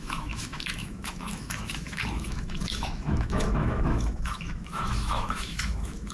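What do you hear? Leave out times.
A man eating rice and chicken by hand, chewing close to the microphone.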